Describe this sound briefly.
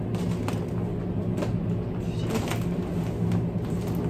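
Steady low machine hum, with light scattered rustling of a shiny nylon puffer jacket as the wearer moves and poses.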